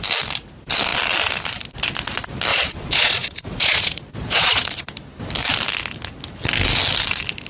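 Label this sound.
clay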